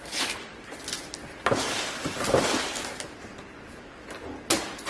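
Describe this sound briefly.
A knife slicing packing tape along a large cardboard shipping box, with the cardboard scraping and rustling in several separate strokes and a couple of sharp knocks.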